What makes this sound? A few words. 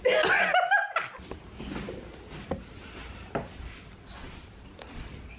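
laughter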